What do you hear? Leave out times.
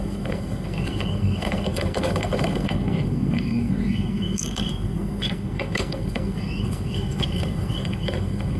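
Screwdriver working a screw inside a lawnmower's plastic air filter housing: scattered small clicks and scrapes of metal on plastic.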